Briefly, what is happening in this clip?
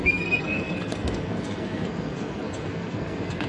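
Tatra KT8D5 tram running on its rails: steady rumble of wheels and running gear.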